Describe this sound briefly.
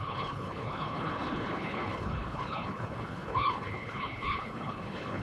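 Birds calling.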